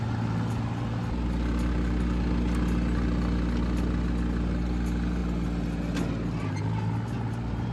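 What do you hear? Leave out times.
John Deere 750 compact tractor's three-cylinder diesel engine running steadily under load while mowing.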